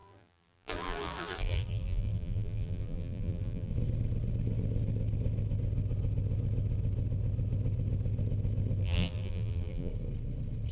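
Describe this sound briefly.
1993 Ford F-250's 460 big-block V8 breathing through homemade single-chamber mufflers.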